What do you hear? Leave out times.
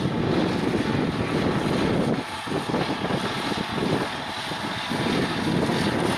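A John Deere 6R 250 tractor's six-cylinder diesel engine running steadily under load while it pulls a plough through the soil.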